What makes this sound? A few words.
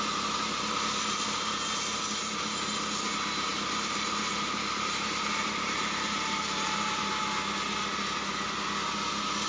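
band saw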